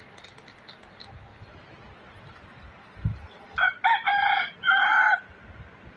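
A rooster crowing once, about three and a half seconds in: a crow of about a second in four parts, the last two held longest.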